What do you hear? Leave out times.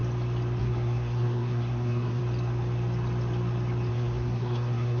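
Aquarium filter water trickling and splashing steadily into the tank, with small drips and ticks, over a steady low hum.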